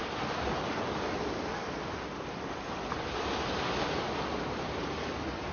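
Sea surf: waves breaking and washing up a beach, a steady noise.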